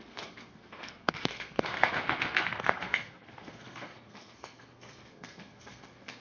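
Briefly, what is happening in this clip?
A Shih Tzu's dog shoes tapping and clattering on a parquet floor as he walks.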